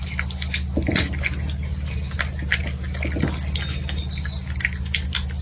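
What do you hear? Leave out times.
Two cats chewing wet cat food off paper plates: faint, irregular clicks and smacks of eating.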